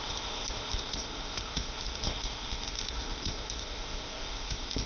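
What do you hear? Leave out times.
Typing on a computer keyboard: an irregular run of key clicks, with a few sharper, louder strokes.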